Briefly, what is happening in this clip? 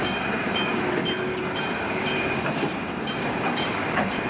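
A two-axle diesel shunting locomotive passes close, its engine running, hauling a train of covered boxcars that roll over the track.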